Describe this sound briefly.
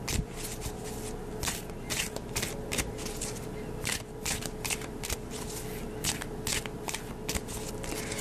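A deck of oracle cards being shuffled by hand: a long run of soft, irregular card flicks and riffles.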